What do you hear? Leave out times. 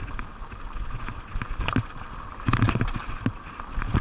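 Fuji Beartooth 27.5+ mountain bike rolling fast down a rough dirt trail: a steady rumble of the tyres on the dirt and wind, broken by frequent sharp knocks and clatter as the bike hits bumps.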